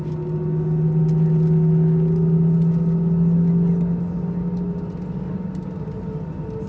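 Airbus A320's engines heard from inside the passenger cabin as the jet taxis and lines up on the runway: a steady low hum that swells for a few seconds, then eases back toward idle.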